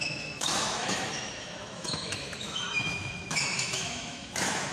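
Badminton rally: several sharp racket-on-shuttlecock hits, each ringing on in the big hall's echo, the loudest about three and a half seconds in. Short high squeaks of shoes on the wooden court come between the hits.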